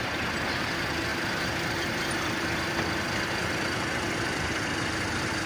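Steady outdoor background noise, with a faint steady hum that comes in about a second in.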